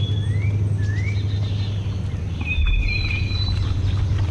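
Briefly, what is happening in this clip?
Wild birds calling with short whistled notes and a couple of quick rising slurs, over a steady low rumble and the light patter of a sounder of feral hogs moving over the leaf-littered ground.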